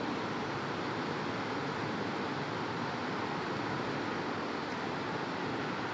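Steady, even rushing background noise with no distinct events and no speech.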